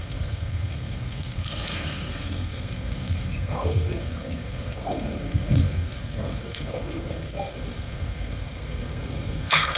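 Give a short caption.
Antique pocket watch ticking faintly with a quick, even beat, while its metal case is handled with sharp clicks and snaps.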